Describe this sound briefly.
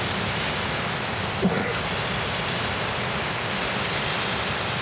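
Heavy wind-driven rain of a severe thunderstorm pouring steadily. A few brief sharp knocks stand out.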